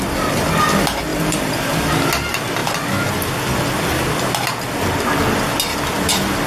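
Mackerel fish balls frying in oil in a metal wok, a steady sizzle, with sharp, irregular clinks of a metal spoon against the wok as the balls are turned over.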